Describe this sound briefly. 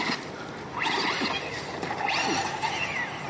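Small radio-controlled truck driving over dirt and rocks.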